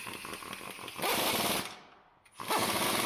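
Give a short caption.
Pneumatic impact wrench tightening the snowplow mount bracket bolts on a Ford F450. A softer run comes first.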